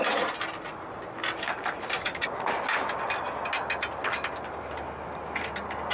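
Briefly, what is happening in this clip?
Wrenches clicking and clinking on a bicycle's metal frame and wheel hub.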